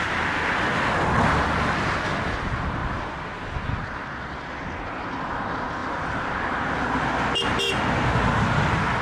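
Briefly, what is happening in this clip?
Airbus A340-300's four CFM56 turbofan engines running as the airliner taxis and turns on the runway, a steady jet noise that swells and eases.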